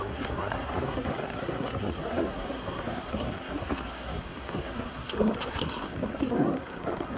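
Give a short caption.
Wind buffeting the microphone of a moving bicycle: a rough rushing noise that rises and falls.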